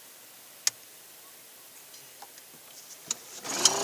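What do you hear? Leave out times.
Yamaha 2 hp two-stroke outboard being pull-started.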